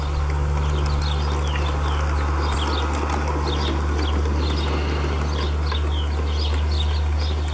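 LGB G-scale model tram locomotive running along garden track, with a steady low hum and a light running rattle that is loudest about midway as it passes close. Birds chirp repeatedly in short falling notes throughout.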